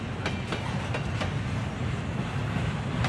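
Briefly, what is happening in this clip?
Double-stack intermodal well cars loaded with shipping containers rolling past slowly. A steady low rumble is broken by many irregular clicks and clanks from the wheels and car connections.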